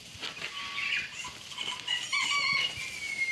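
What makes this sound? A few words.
bird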